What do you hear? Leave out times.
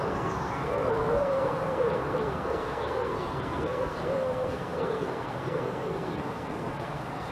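Birds calling outdoors: low, wavering calls repeat with barely a break, with faint higher chirps above them.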